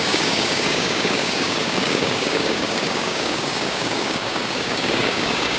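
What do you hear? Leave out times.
Heavy rain pouring steadily onto a road and pavement, with vehicles swishing through the standing water a few times.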